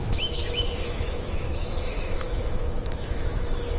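Outdoor ambience: a steady low rumble with a faint steady hum, and a few short, faint bird chirps.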